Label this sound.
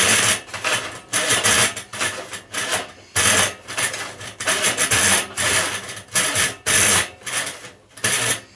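hand saw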